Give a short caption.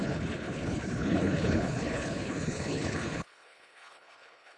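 Cutting torch burning a stuck cable remnant out of a steel winch drum's anchor hole.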